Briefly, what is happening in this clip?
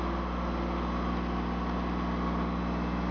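2005 New Holland TC30 compact tractor's diesel engine running steadily with the throttle up at PTO speed.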